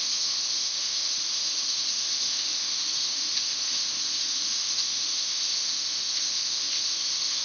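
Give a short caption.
Water from a garden hose spraying steadily onto a metal gas grill and splashing and running off it, a constant rushing hiss.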